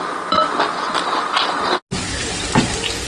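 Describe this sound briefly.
Close-miked eating sounds: wet chewing and lip smacking on fried beef tripe and rice, a dense, irregular run of sharp smacks and clicks.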